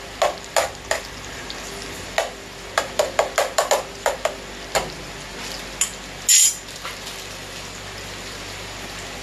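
A long metal spoon stirring in an aluminium pot, knocking and scraping against its side in a run of sharp clicks through the first half, with a short hiss about six and a half seconds in. Underneath, the steady low sizzle of pork chorizo frying in lard.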